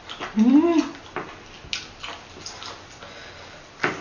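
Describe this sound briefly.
Close-miked eating sounds: boiled chicken being pulled apart by hand and chewed, with scattered clicks and smacks.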